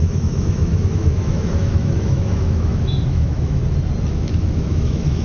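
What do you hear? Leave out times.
Steady low engine rumble of street traffic, with a few short dips in level.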